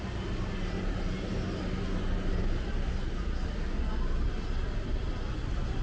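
Downtown street ambience dominated by a steady low rumble of motor vehicles in traffic, with a low engine hum that holds steady and fades about two and a half seconds in.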